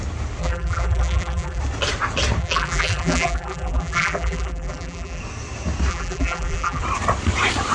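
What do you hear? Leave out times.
Two dogs, an Irish Setter and a Border Collie cross, play-wrestling, panting, with many short sharp clicks and scuffles scattered throughout.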